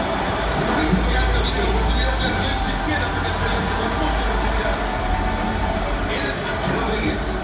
Cra., Villavicencio, Meta, Colombia - Local de entretenimiento WEBOX
Sonido ambiente de local de entretenimiento basado en consolas de vídeo juegos, llamado WEBOX que abre de diez de la mañana a diez de la noche en la sexta etapa de la esperanza.
14 November 2017, ~17:00